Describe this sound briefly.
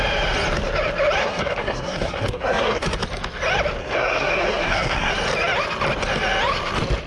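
Onboard sound of an RC off-road buggy racing over a dirt track. The motor and drivetrain whine rises and falls in pitch with the throttle, over sharp knocks and rattles from bumps and landings.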